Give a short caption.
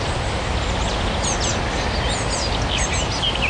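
Small songbirds chirping and calling, with many quick high chirps and short trills throughout, over a low steady rumble.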